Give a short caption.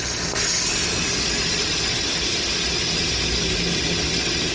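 Fidget spinner flicked with a finger.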